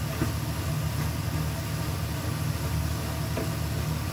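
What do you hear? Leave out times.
Minced beef cooking in a heavy iron pan, stirred with a silicone spatula, over a steady low hum from the stove.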